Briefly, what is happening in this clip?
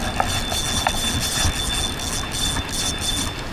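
Spinning reel being cranked against a hooked fish, the rod bent under load: the reel whirs in stretches that start and stop.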